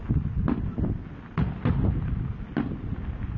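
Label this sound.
fireworks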